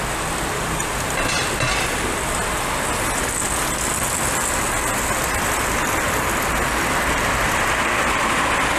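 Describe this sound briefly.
Outdoor street ambience of passing road traffic.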